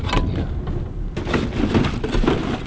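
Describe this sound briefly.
Dried cow-dung cakes knocking and scraping against a galvanised metal tub as they are picked out by hand: a run of irregular knocks and rustles.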